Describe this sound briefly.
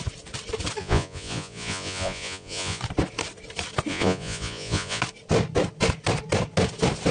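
Bun dough being kneaded by hand in a metal bowl.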